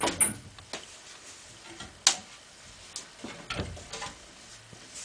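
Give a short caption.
Wooden cupboard door being opened.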